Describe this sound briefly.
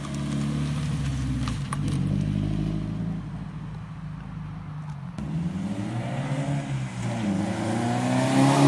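Scion FR-S flat-four boxer engine with a GReddy Re-Mark muffler-delete exhaust, driving past and accelerating away.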